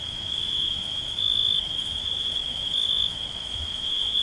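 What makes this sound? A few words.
cicada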